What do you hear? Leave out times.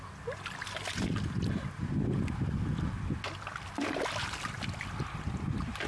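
Hands and bare feet sloshing through shallow muddy water as someone gropes in the mud for fish by hand, with a few sharper splashes.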